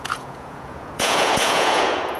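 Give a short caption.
Gunshots from a 9mm Smith & Wesson M&P Pro pistol fired in quick strings.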